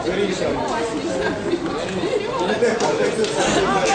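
Many voices talking and calling out at once, overlapping so that no words come through clearly.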